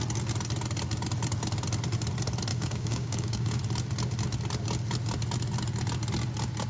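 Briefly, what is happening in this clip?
Loud drag-race car engine idling steadily, with no big revs.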